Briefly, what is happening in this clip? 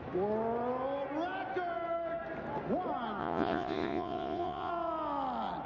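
Harness-race commentary: a man calling the stretch drive and finish continuously in a raised, high-pitched voice, stretching out some words.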